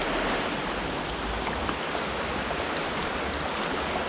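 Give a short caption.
A small river in flood running fast over shallow riffles: a steady rush of water.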